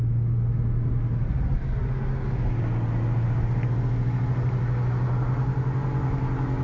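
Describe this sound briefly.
Porsche Cayman's engine droning inside the cabin while cruising, over steady road noise.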